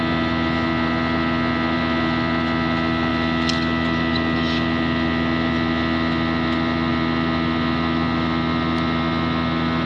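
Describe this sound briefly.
Steady drone of an airliner's engines heard inside the cabin: a loud, unchanging hum with several steady tones.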